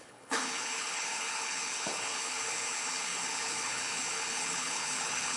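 A machine's motor running steadily with a whirring hiss, switching on suddenly about half a second in and cutting off suddenly about five seconds later.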